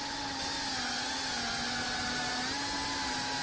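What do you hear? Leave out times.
GEPRC Cinelog 35 cinewoop FPV drone's motors and propellers running with a loud, steady buzzing whine.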